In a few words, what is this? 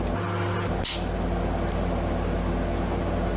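drink can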